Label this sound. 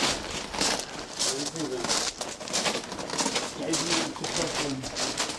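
footsteps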